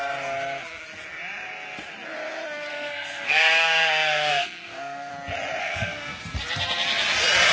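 A large flock of sheep bleating, many calls one after another and overlapping, with the loudest, longest bleat about three and a half seconds in.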